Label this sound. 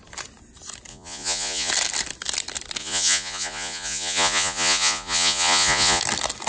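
card pack wrapper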